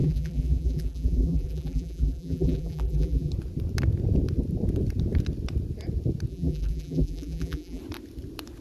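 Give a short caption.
Bacon and eggs frying in a pan over a small wood campfire, with scattered sharp crackles and pops over a faint sizzle.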